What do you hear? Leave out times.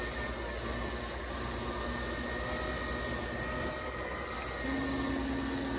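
Small motorised floor scrubber running with its scrub head turning on a concrete floor.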